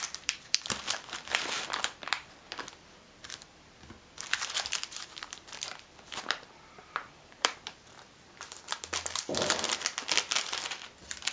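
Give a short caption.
Hands rustling and crinkling craft materials: shredded filler being handled in a small wooden crate.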